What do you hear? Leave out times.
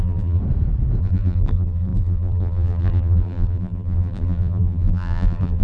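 Wind buffeting the microphone on an open boat at sea, a steady rumble, with short strained grunts from an angler pulling against a heavy fish at a few points.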